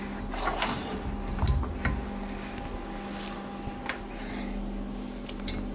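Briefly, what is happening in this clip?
Small metal-on-metal clicks, clinks and scrapes as a gear motor and its flange are set onto a welded steel frame and screws are fitted with a hex key.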